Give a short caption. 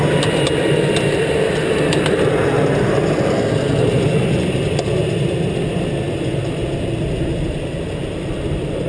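Aero L-29 Delfín's turbojet engine running steadily at low power on the ground, heard from inside the cockpit.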